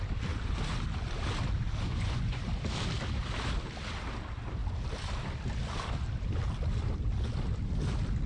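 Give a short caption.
Wind buffeting the microphone in a steady low rumble, over water rushing and splashing against the hull of a Laser Pico sailing dinghy as it cuts through choppy waves, with repeated splashes.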